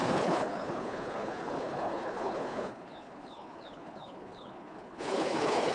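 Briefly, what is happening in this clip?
Mountain river rushing over rocks in a steady roar of water.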